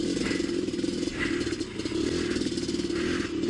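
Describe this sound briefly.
Maico 700 dirt bike's big single-cylinder two-stroke engine running steadily while being ridden over rocky singletrack, its low engine note filling the sound, with occasional clatter from the bike on the rocks.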